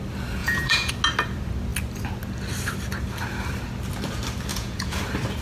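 A few sharp clinks, a spoon knocking against a glass bowl, three close together about half a second in, over a steady low room hum.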